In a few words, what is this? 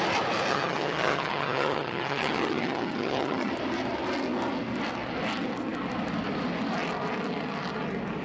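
jet engine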